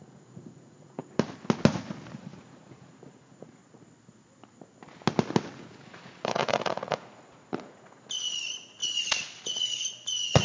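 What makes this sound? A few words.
fireworks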